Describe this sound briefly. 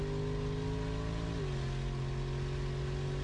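Mercury Marauder's V8 pulling hard, heard from inside the cabin.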